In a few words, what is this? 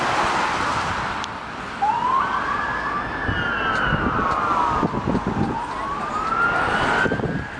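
police siren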